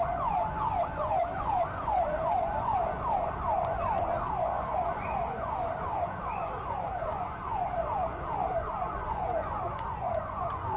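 Fire engine sirens sounding together in a fast yelp, overlapping falling sweeps about two to three a second, over the low rumble of the trucks. Near the end one siren slides into a slow rising wail.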